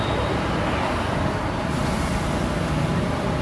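Steady, even rumbling street noise, like road traffic.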